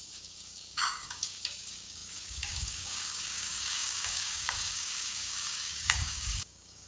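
Chopped tomatoes and onions sizzling in hot oil in a pan as a wooden spatula stirs them, with the spatula knocking and scraping against the pan. The sizzle swells from about two and a half seconds in and cuts off suddenly near the end.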